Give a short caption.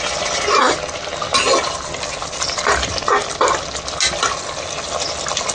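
Chicken curry boiling in a steel pot as the steel lid is lifted off.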